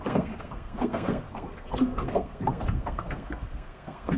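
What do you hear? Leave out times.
Choppy water lapping and slapping against the aluminium hull of a small boat in short, irregular splashes and knocks.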